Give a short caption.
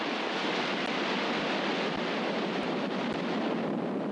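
Coastal storm.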